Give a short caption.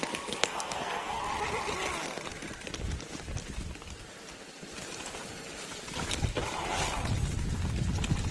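Mountain bike rolling downhill on a leaf-covered dirt trail: tyres crunching over leaves and dirt, with the bike knocking and rattling over roots and bumps.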